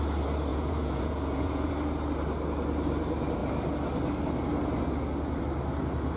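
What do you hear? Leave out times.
Diesel engine of a loaded Hino cargo truck running loudly as it passes close by, a steady low drone.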